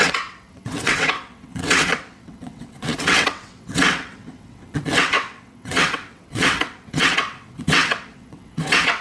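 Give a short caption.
Kitchen knife slicing a peeled cucumber into rounds on a plastic cutting board.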